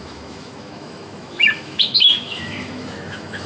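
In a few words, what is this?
bulbul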